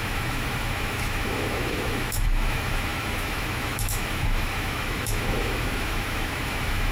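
Computer mouse clicking faintly a few times: a single click, a quick double click, then one more, over a low room hiss.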